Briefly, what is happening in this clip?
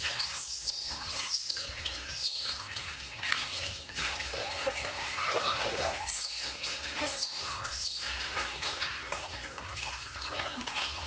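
Water from a shower hose running and splashing into a steel basin while a baby monkey is washed under it by hand.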